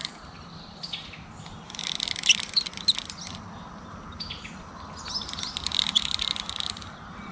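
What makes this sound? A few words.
bird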